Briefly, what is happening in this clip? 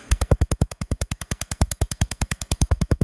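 Handheld laser welding gun firing pulses into the joint of a square metal tube.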